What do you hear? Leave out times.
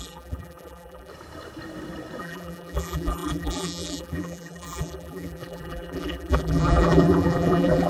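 Scuba regulator breathing underwater: five slow, bubbling exhalations, with a short hiss from the demand valve on the inhales between them.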